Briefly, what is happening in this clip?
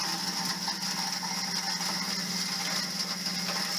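Hammer mill running with a steady hum and a continuous dense rattle as scrap circuit boards fed into it are crushed, the wet shaker table working alongside.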